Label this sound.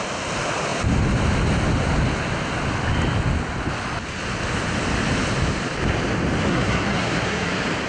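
ocean waves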